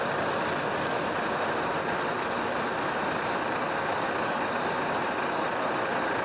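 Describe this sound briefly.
Busy city street ambience.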